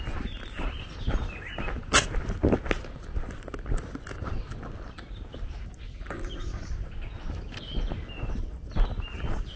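Footsteps on a gravel dirt road at a walking pace, with small birds chirping. A single sharp click about two seconds in is the loudest sound.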